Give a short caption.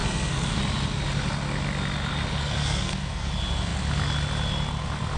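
Propeller roar of a light piston airplane taxiing, mostly a Cessna Skywagon. It runs steadily.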